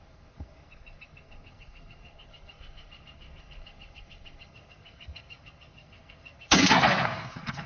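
A single shotgun blast at a turkey, sudden and very loud, dying away over about a second. Before it, a long run of high, evenly repeated notes at a steady pitch.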